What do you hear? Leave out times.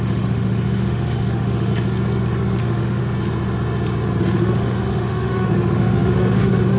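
Vredo VT5518-3 self-propelled slurry applicator's Deutz V8 engine running steadily under load as the machine drives across the field with its disc harrow working.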